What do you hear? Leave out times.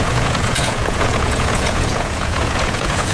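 Italian sausages sizzling on a grate in the direct flame of a small Solo Stove Lite wood fire: a steady hiss broken by irregular sharp pops and crackles.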